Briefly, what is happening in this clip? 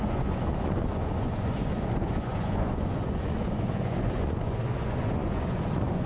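Helicopter hovering close overhead: a loud, steady rotor and engine roar with a thin high turbine whine.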